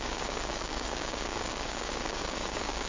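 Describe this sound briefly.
Steady hiss with a constant high-pitched whine over it, the static of an analog FPV video link's audio channel rather than any motor or wind sound.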